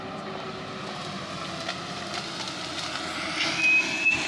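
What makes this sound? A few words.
wheel loader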